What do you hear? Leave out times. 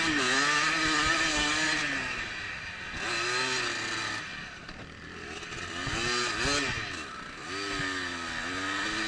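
Enduro dirt bike engine, heard up close from the bike, revving up and down again and again as it is ridden over rough off-road trail.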